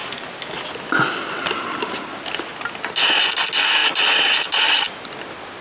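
Handling of a glass beer bottle fitted with a thermometer collar: a light knock about a second in, then about two seconds of scraping with small clicks as the bottle is gripped and turned on the table.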